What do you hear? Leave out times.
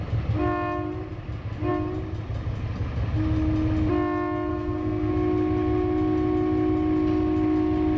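Horn of an MLW S-12 diesel switcher sounding a chord: three short blasts.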